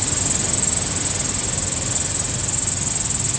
Gaigaliai, Lithuania, abandoned airport
Little abandoned airport. Windy day.